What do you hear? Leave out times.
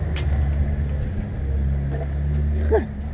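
Low, steady rumble of a motor vehicle engine running in the street, with a few short light clicks and knocks as a fallen bicycle is lifted and handled.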